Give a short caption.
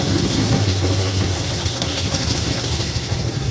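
Zündapp KS 750 sidecar motorcycle's flat-twin boxer engine idling steadily.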